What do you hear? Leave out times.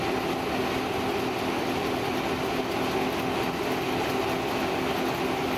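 John Deere 9560 combine running with its unloading auger pouring canola seed into a grain trailer: a steady machine drone with a rushing hiss of falling seed.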